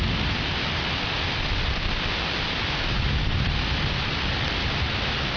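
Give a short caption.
Thunderstorm: heavy rain hissing steadily.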